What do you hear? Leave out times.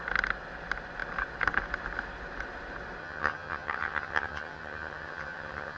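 Engine and road noise inside the cab of a moving vehicle.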